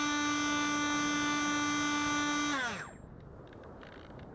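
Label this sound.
model airplane motor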